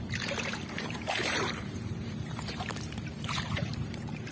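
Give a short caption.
Water splashing and dripping as a fishing net is hauled up out of the water by hand, in irregular splashes.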